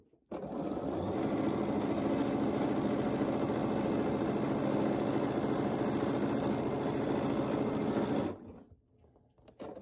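Bernina sewing machine running at a steady speed, stitching a seam through pieced quilt blocks. It starts about half a second in and stops near the end, followed by a few light clicks.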